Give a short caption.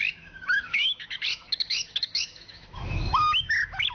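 White-rumped shama (murai batu) calling in its aggressive 'kretekan' and 'tembakan' style.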